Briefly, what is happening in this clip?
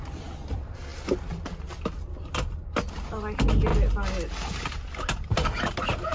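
Handheld grabber tool clicking, knocking and scraping as it picks through bagged trash, cardboard and newspaper in a dumpster.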